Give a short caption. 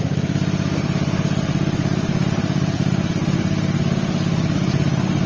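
Small Robin petrol engine running steadily at a constant speed, driving the pepper-washing setup.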